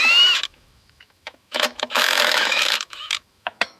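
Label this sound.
cordless drill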